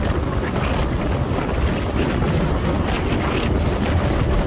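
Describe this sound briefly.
Wind rushing past a moving car and buffeting the microphone in a loud, steady rumble, with road noise from the tyres underneath.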